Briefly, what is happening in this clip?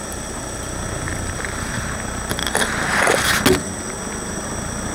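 Plastic packaging crinkling and rubbing against a camera wrapped in inflated orange plastic.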